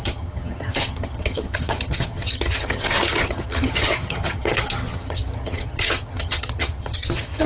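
Clear plastic shrink-wrap being peeled and torn off a cardboard biscuit gift box, crackling and crinkling in irregular snaps, the sharpest about a second in.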